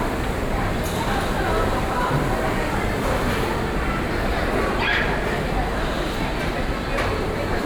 Taipei EXPO Park - soundwalk
Food Street area, Aircraft flying through, Binaural recordings, Sony PCM D50 + Soundman OKM II
Zhongshan District, Taipei City, Taiwan, 9 October